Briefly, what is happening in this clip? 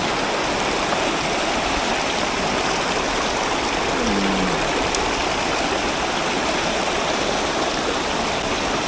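Shallow river rapids rushing over and between boulders: a steady, even rush of white water.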